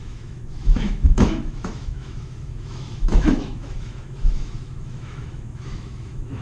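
Boxing gloves thudding as punches land in sparring: a quick cluster of hits about half a second in, another pair around three seconds in, and a single hit about a second later.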